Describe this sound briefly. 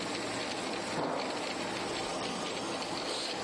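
Qualters and Smith Sawmaster automatic horizontal bandsaw running steadily as its saw head feeds down to begin the next cut of its automatic cycle.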